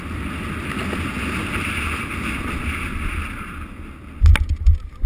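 Wind rushing over a parachutist's camera microphone during the canopy's final approach, then a few heavy thumps and knocks about four seconds in as the jumper touches down on the grass.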